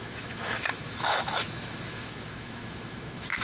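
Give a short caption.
Handling noise on the camera setup.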